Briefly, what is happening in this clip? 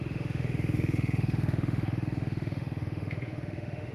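Small motorcycle engine running steadily while riding.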